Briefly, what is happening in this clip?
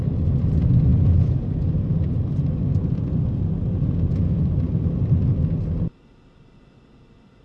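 Steady low road and engine rumble inside a moving car.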